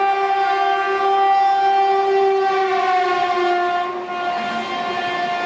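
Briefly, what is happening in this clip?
Indian Railways locomotive horn sounded in one long unbroken blast as the train approaches and passes.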